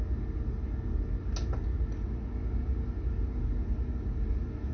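Steady low hum of a running computer, its fans and power supply, with two faint clicks about a second and a half and two seconds in.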